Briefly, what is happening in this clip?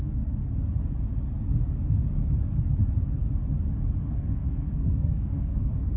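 Steady low rumble of road and wind noise from a moving car, with no distinct events.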